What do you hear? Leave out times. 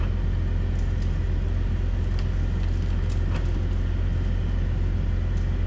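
Heavy wrecker's diesel engine running steadily while its boom and slider hydraulics are worked, with a few light clicks and clanks scattered through.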